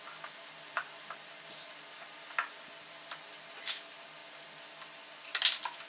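Scattered clicks and light knocks of plastic and metal being handled as a car air-conditioning evaporator coil is settled into its plastic blower housing and its sensor wire is worked. A quick cluster of clicks near the end is the loudest, over a faint steady hum.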